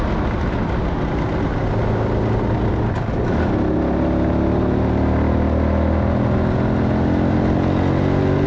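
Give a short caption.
Motorcycle engine running under way, its pitch rising and falling several times as the rider speeds up, changes gear and slows, over a rough rumble of wind noise.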